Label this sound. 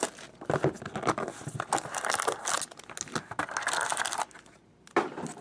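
packaging wrapper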